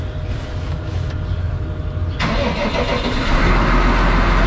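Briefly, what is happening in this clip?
Clunks and knocks of someone climbing into a New Holland loader tractor's cab.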